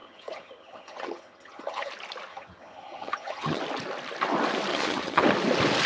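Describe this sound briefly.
Wind gusting on the microphone over lapping river water at a rocky bank.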